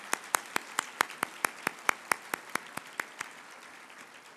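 Audience applauding, with one person's hand claps loud and close to the microphone, about four to five even claps a second. The close claps stop about three and a half seconds in, and the applause dies away near the end.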